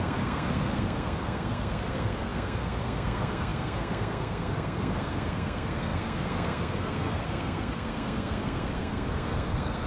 Kapela, Nova Gorica, Slovenija - Pridiga
Sermon.
Recorded with Sony PCM-M10